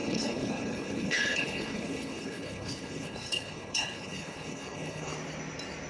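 A metal spoon clinking against a china plate while stirring sauce on it: a few separate ringing clinks, the loudest about a second in and softer ones later.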